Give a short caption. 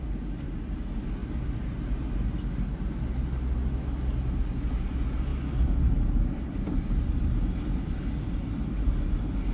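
Steady in-cabin noise of a car driving: low rumble of the engine and of tyres on a wet road.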